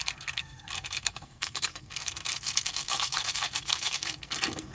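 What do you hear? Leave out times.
Dense, rapid crackling and clicking from a pan of water heating over an open wood cooking fire.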